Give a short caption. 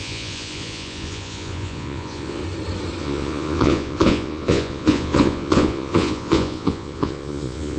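Ust-Katav 71-623-02 tram approaching and passing close by, its running noise growing steadily louder. As it passes.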